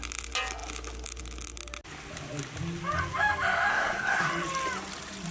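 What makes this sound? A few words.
rooster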